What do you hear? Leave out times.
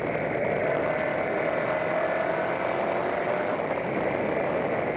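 Toyota Corolla Levin race car's engine running hard under racing, heard from an onboard camera with heavy wind and road noise over it; the engine note slowly rises and falls as the car accelerates and eases through the corners.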